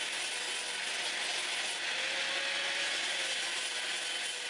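Electric angle grinder with a sanding disc running against a wooden knife handle, a steady grinding hiss of the disc on the wood over the motor's faint whine, swelling a little about halfway through.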